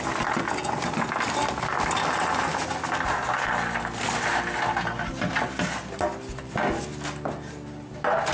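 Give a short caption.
Fried struffoli dough balls tumbling off a metal baking tray into a stainless steel pot, a dense rattling clatter of the balls and the tray edge against the metal.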